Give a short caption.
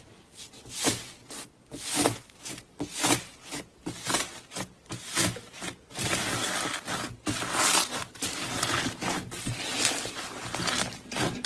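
Slime being pressed and squished by hand, crackling and popping in quick runs of clicks.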